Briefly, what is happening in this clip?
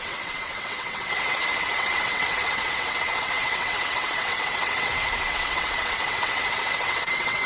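Steady aircraft engine noise heard from on board.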